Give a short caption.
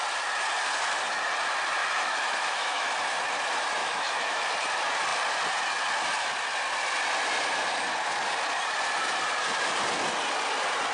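Freight train of mixed wagons (stake flat wagons, car carriers, tank and open wagons) rolling past.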